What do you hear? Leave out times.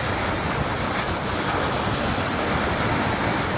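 Sea waves washing against a rocky shore, with wind blowing across the microphone.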